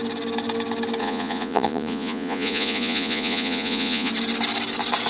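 Cured Milliput epoxy putty filling a chip on a ceramic plate being smoothed by hand, first with a small file and then with porcelain sandpaper: rapid, fine scratchy strokes that grow louder about two and a half seconds in.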